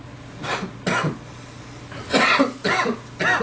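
A man coughing hard, about five coughs in a row, the smoke-irritated coughing that follows a deep hit of hash.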